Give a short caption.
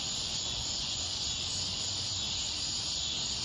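Dense chorus of cicadas, katydids and crickets, a steady high-pitched buzzing and trilling.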